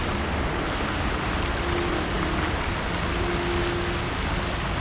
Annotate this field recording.
Dźwięki nagrano podczas pikniku zrealizowanego przez Instytut Kultury Miejskiej. Nagrania dokonano z wykorzystaniem mikrofonów kontaktowych.